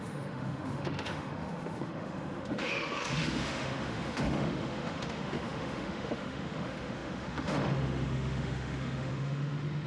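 Prison van doors slammed shut twice, about three seconds apart, then the van's engine running with a low hum that rises slightly in pitch.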